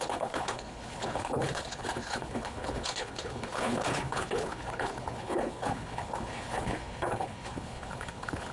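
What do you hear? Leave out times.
Irregular clicks, clinks and knocks of hand tools and metal engine parts as the valve cover and its related components come off an inline-six engine.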